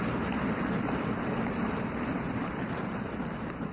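Hall audience applauding, a dense, even patter of many hands that slowly dies away.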